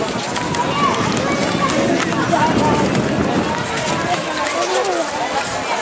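Busy pedestrian street ambience: voices of several passers-by and café customers talking, with walking footsteps and scattered light clicks.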